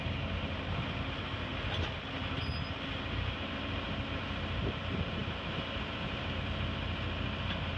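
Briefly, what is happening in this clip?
Case 580 backhoe-loader's diesel engine running steadily while the backhoe boom and bucket are worked.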